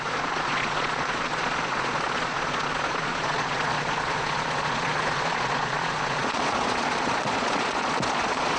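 Steady hiss of rain falling on rock and vegetation. A faint low hum stops about six seconds in, and a few sharp clicks come near the end.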